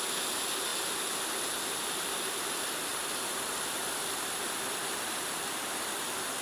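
Steady, even rushing background noise with a faint high-pitched whine that holds constant throughout.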